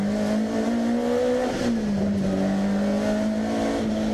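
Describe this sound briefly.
Alfa Romeo Giulia GTAm race car's engine running hard under load, heard from inside the cabin.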